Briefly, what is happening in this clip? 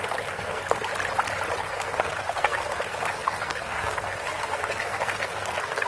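Steady running water, an even rush dense with small splashes and trickles.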